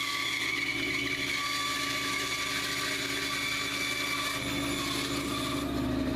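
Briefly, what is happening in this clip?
Bandsaw running steadily with its 3/8-inch blade crosscutting through a dry log, a constant motor hum under a higher whine from the cut.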